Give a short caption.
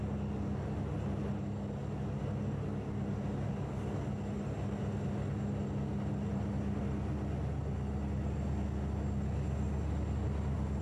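Passenger train hauled by an electric locomotive rolling slowly past: a steady rumble of wheels on rails with an electrical hum.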